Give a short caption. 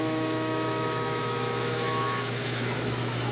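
A CNC milling machine cutting a metal part under flood coolant.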